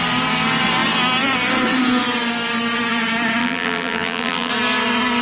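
Several radio-controlled racing boats speeding across the water, their small engines buzzing at high revs, the pitch rising and falling as the boats pass and turn.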